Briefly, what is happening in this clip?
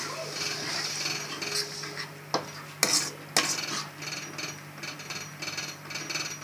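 A steel ladle stirring tamarind water into a thick spiced garlic curry in an aluminium kadai, scraping the pan in quick, even strokes.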